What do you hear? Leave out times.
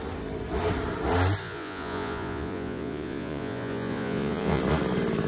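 Petrol strimmer's small two-stroke engine running and revved in several sharp blips.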